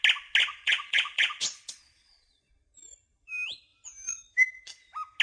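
Bird chirps repeated three or four times a second for about two seconds, then after a short pause a few scattered high whistles, one sharply rising.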